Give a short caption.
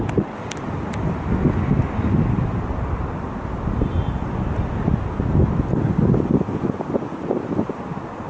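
Wind buffeting the microphone in uneven gusts, a low rumble over a steady outdoor hiss.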